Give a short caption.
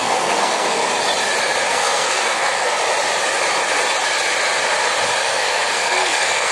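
Electric trains on a main line.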